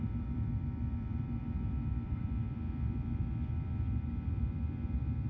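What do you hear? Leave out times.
Boeing 737-800's CFM56-7B turbofan engine at climb power after takeoff, heard inside the cabin beside the engine: a steady low rumble with several steady whining tones above it.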